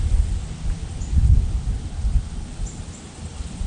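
Uneven low rumble on a handheld GoPro's microphone, swelling about a second in and fading toward the end.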